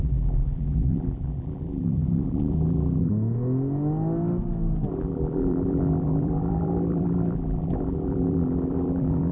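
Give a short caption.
Toyota GR Yaris 1.6-litre turbocharged three-cylinder with an aftermarket Aulitzky exhaust, accelerating at full throttle, heard inside the cabin. The engine note climbs in pitch and drops back at each of several upshifts, the climbs getting slower and longer in the higher gears.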